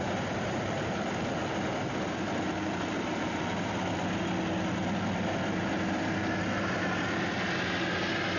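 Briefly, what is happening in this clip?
FMWorld WD102Pro rice combine harvester running while it cuts standing rice.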